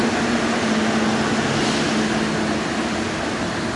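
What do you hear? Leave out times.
Scomi MTrans2 monorail train pulling away along its elevated guideway.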